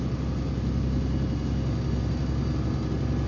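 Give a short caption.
Vehicle engine and road noise while driving up a mountain grade.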